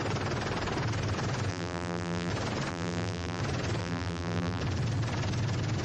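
Helicopter engine and rotor noise heard from inside the cabin: a steady low hum over an even rush.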